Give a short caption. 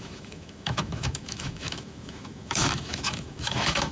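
Scattered small plastic clicks and knocks of hands and a screwdriver working at a Sony Vaio laptop's underside, freeing and lifting out the battery.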